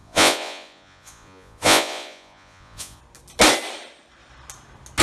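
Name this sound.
pistol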